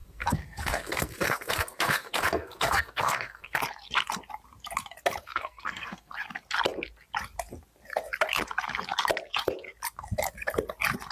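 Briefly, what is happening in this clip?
A black Labrador chewing and smacking wetly as it eats shrimp, broccoli and noodles fed from chopsticks.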